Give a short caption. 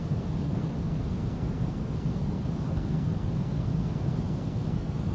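Steady pink noise: an even, unbroken rush weighted toward the deep end, with no changes.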